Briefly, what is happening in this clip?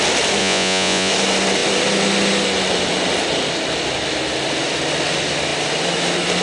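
Snowmobile engine running under way, its pitch rising and falling with the throttle.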